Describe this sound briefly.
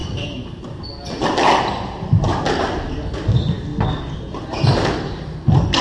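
Squash rally.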